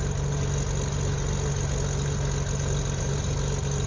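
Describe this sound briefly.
Cessna T310R's twin piston engines droning steadily.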